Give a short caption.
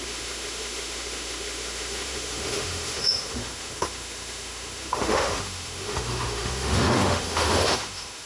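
Ford Endeavour SUV crawling over a rocky, muddy off-road trail: the engine runs low and steady while stones click and crunch under the tyres.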